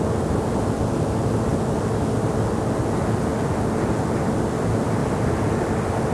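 Steady loud hiss and rumble of an amplified EVP audio recording's background noise, with a faint steady hum underneath.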